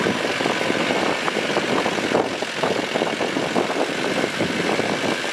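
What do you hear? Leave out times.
Farm tractor's diesel engine running steadily under load while it pulls a rotary tiller through flooded rice-paddy mud.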